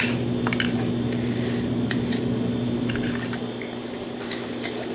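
Fingers picking and scratching at the open mouth of a glass supplement bottle: one small click just after the start, then a few faint ticks, over a steady low hum.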